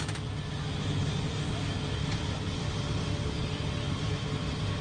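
Steady low rumble of an idling engine, heard from inside a semi-truck cab.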